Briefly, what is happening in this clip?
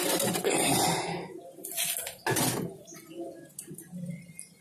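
Knocks and rustling from handling a wooden rabbit hutch.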